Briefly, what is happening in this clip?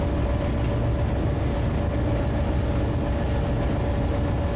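Diesel locomotive engine running steadily, heard from inside the cab: an even low rumble with a steady whine over it.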